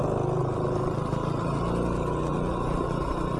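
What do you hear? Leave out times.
Modified Coleman mini bike's small single-cylinder four-stroke engine with a header pipe, running steadily under way at riding speed. The engine note changes pitch several times.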